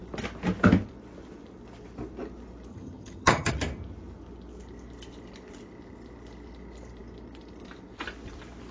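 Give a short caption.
Egg whites frying in a pan with a soft sizzle, while a utensil clinks and knocks against the pan and dishes several times.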